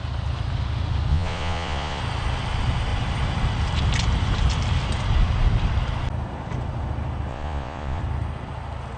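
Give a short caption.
A car tyre rolling slowly onto objects and crushing them, among them a pumpkin, over the steady low rumble of the car. There are repeated sharp cracks and crunches, across several separate takes.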